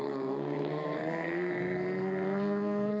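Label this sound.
motorcycle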